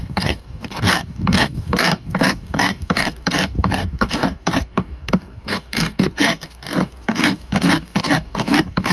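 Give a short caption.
Homemade paint scraper, a steel blade bolted to a wooden handle, scraping cracked, peeling paint off old wooden clapboard siding in quick, repeated strokes.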